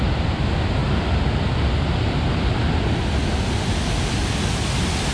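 Waterfall in heavy flood: a loud, steady rush of falling water.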